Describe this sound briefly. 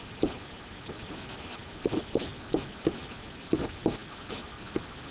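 A stylus tapping and knocking on a touch writing surface as letters are handwritten, with irregular sharp taps, singly and in quick clusters of two or three.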